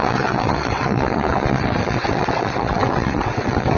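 Motorcycle running along a road, its engine heard under loud wind buffeting the microphone.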